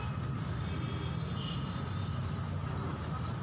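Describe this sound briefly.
Steady low engine rumble of roadside traffic, with a few faint, sparse clicks of a metal spatula on a flat iron griddle.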